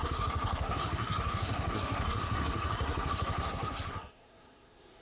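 Motorcycle engine idling with a steady, fast, even pulse, a repeating high chirp about twice a second over it. It cuts off suddenly a little before the end, leaving only faint background hum.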